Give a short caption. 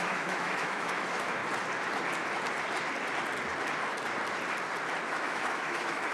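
A large audience applauding.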